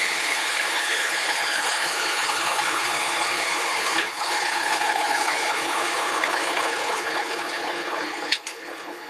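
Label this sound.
table saw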